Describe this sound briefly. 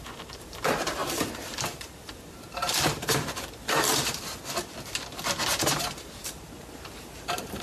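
A knife slicing through a cauliflower pizza crust with a crisp bottom on parchment paper: irregular crunches, scrapes and light taps, with some paper rustling.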